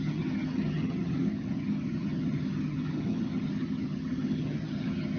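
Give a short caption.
Wind blowing across the camera microphone: a steady low rushing rumble.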